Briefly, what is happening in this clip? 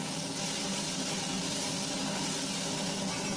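Greens sizzling in hot oil in a stainless steel pot as they are stirred. The loud hiss starts as they go in, over a steady machine-like hum.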